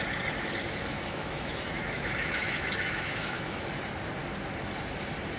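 Railway station ambience: a steady low rumble from a locomotive creeping slowly toward the platform, with two brief hissing swells, one at the start and one about two seconds in.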